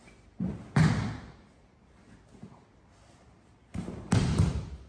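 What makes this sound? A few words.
body fall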